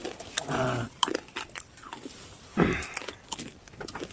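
An animal's short, low call about a second in, then a breathy grunt near three seconds, over scattered light clicks and knocks.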